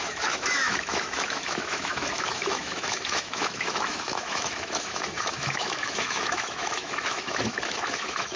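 Water splashing and trickling steadily, with a short call near the end.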